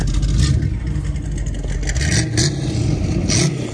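A classic car's engine running as the car drives off along the road, with a steady low rumble.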